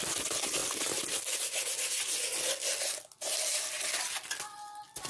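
Crinkling and rubbing of a rolled diamond-painting canvas and its plastic cover sheet being handled and unrolled by hand. It comes in two stretches with a brief break about three seconds in, then quieter handling.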